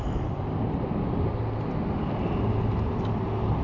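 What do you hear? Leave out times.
Wind buffeting the camera's microphone over a steady low rumble.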